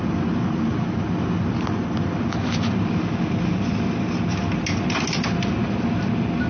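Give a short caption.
Coke Zero fizzing in an opened aluminium can.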